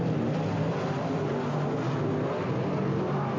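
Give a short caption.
A pack of semi-late model dirt-track race cars running hard around the oval, their V8 engines making a loud, continuous mix of engine noise.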